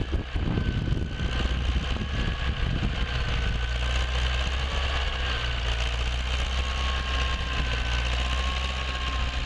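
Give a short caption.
1956 International B-250 tractor's four-cylinder diesel engine running steadily under load while pulling a two-furrow reversible plough.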